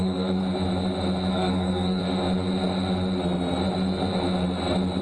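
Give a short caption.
DJI F550 hexacopter's brushless motors and propellers running in flight, a loud steady drone heard close up from a camera on the frame.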